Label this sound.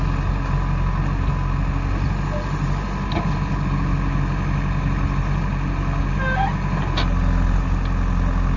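backhoe loader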